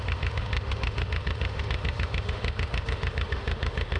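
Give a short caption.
1940 John Deere BR's two-cylinder all-fuel engine running with a steady, rapid exhaust beat as it works under load pulling a two-furrow trailed plough through the soil.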